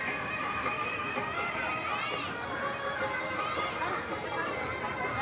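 Crowd hubbub: many people talking at once, with a few higher voices calling out over a steady background of chatter.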